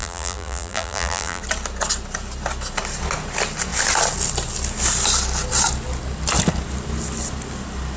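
A small cardboard box being opened by hand and a selfie-stick tripod in a plastic bag slid out of it: a run of irregular clicks, taps and rustles of cardboard and plastic.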